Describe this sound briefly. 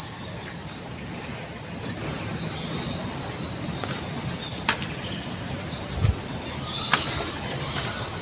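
Dense, high-pitched squeaking and chirping chatter of small animals that goes on without a break.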